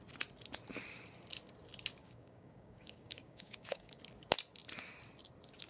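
Plastic sour-candy wrapper being handled and torn open, making irregular sharp crinkles and crackles.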